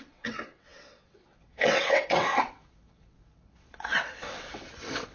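A man coughs twice in quick succession, harshly, about two seconds in, then lets out a long noisy breath.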